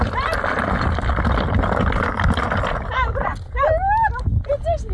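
Women crying out in high-pitched, distressed voices: short rising-and-falling cries that come thick and fast in the second half. Before them comes a dense, noisy commotion.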